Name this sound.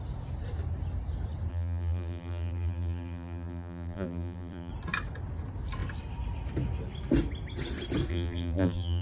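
bird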